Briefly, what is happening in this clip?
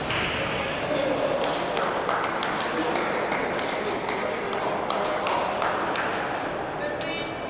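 Badminton doubles rally in an echoing hall.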